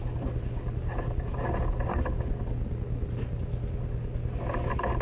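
Kangaroo leather lace strands rustling and rubbing as they are hand-plaited and pulled into place, with one sharp click about two seconds in.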